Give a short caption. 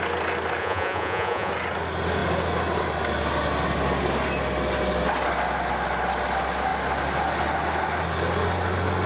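Borewell drilling rig running under load, a steady mechanical din over a low engine drone that shifts in pitch a few times.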